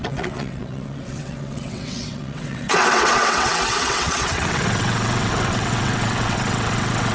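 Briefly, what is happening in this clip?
16 hp Kohler engine of a Simplicity riding mower, first start on a newly fitted carburetor.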